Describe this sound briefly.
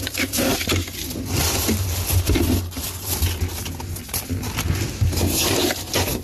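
Thick powdery frost being scraped and broken off the inside walls of a deep freezer, a continuous crunching and scraping with many sharp cracks.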